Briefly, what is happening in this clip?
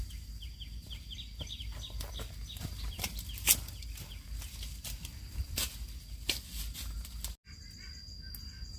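Outdoor garden ambience: a steady high insect drone over a low wind rumble, with birds calling now and then.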